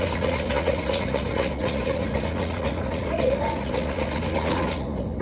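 Chocolate milk sloshing inside a plastic sippy cup shaken hard by hand, a steady rapid churning that stops about four and a half seconds in.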